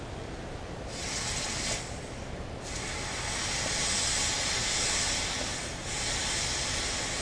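Red-hot file steel hissing as the top edge of a flint striker is held in a can of water, an edge quench to harden it for throwing sparks off flint. The hiss starts about a second in, breaks off briefly, then resumes and runs on with a short dip midway.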